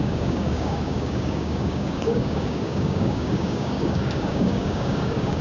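Steady low rumbling background noise outdoors, with a couple of faint clicks.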